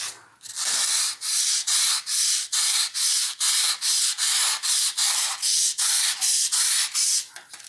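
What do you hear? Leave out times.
Sandpaper rubbed by hand back and forth along the rusty steel shaft of an old wood-handled screwdriver, scouring off the corrosion.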